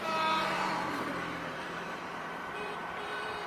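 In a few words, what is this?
train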